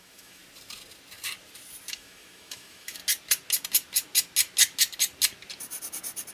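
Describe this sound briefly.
A snap-off craft knife shaving the wood off a pencil in sharp scraping strokes. A few scattered strokes come first.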